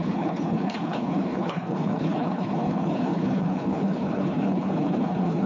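Steady, loud mechanical noise like ship's ventilation, with a few light clicks and knocks from hand work on the metal caster wheels of a plywood box near the start.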